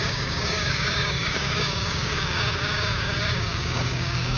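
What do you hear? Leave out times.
The brushless electric motor and geared drivetrain of an Axial RBX10 Ryft 1/10-scale RC rock bouncer running steadily as it drives over dirt and rocks.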